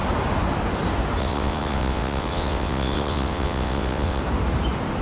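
Outdoor background: a steady low rumble with a few faint, short bird chirps in the middle.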